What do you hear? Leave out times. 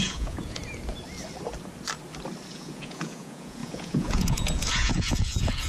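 Spinning reel being cranked close to the microphone, a dense whirring with rapid small clicks from the rotor and gears.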